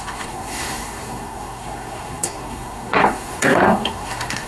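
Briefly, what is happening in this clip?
Light clicks and clinks of a screwdriver and small screws against the plastic chassis and circuit boards of a Pioneer CDJ-800 mk2 being taken apart.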